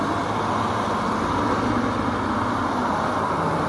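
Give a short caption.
A car driving past on a wet road.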